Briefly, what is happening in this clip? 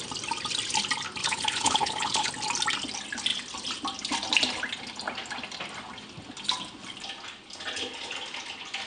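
Tap water running into a stainless-steel kitchen sink while raw chicken drumsticks are rinsed by hand under it.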